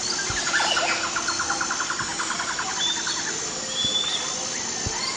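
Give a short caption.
Songbirds singing.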